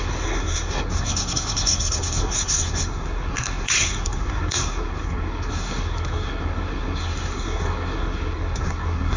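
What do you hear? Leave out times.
Alcohol marker tips scratching across drawing paper in short, repeated strokes while shading, over a low steady hum.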